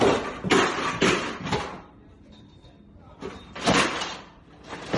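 A run of hopping thumps from a person jumping on a floor lamp's base: four quick ones about half a second apart, then a pause, then two more near the end.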